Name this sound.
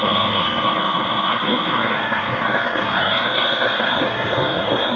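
turboprop aircraft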